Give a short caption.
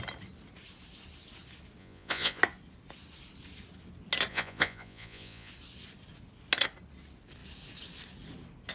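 Small metal parts of a disassembled Abu Garcia Ambassadeur 5500 DA baitcasting reel clinking against each other and their container while being cleaned.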